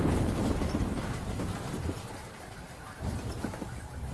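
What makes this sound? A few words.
roller coaster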